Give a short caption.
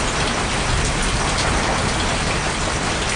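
Steady rain, an even hiss with scattered faint ticks of drops.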